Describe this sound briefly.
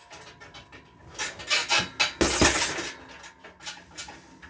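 Boxing gloves punching a heavy bag with jab-cross combinations.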